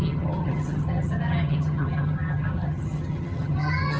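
Steady low engine drone of a semi-submersible tour boat, heard from inside its underwater viewing cabin, with passengers talking faintly over it.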